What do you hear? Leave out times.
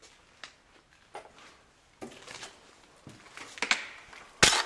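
Footsteps crunching over debris on a littered floor.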